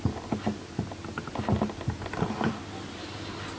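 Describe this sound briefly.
A cat licking and grooming its fur.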